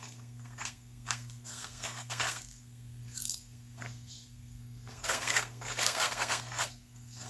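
Close-up crunching and crinkling of a fast-food meal being handled and eaten, in irregular clusters that are densest about five to six and a half seconds in, over a steady low hum.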